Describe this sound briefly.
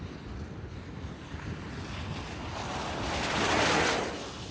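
Mercedes E 220d 4Matic driving past on a wet, slushy snow-covered road.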